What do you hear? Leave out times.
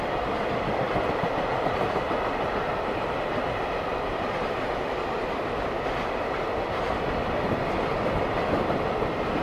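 JR Freight container train's wagons rolling through without stopping.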